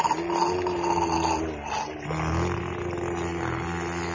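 Small 12-volt DC motor driving a homemade water pump, running with a steady whining hum; a lower, rougher tone joins a little over two seconds in.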